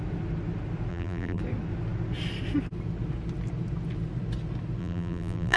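Car engine running, heard as a steady low hum inside the cabin. It cuts off suddenly near the end.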